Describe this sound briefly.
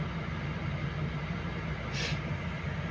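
Heavy diesel engine running steadily with a deep hum, heard from inside a vehicle cab, as a Volvo crawler excavator inches up a trailer ramp under power.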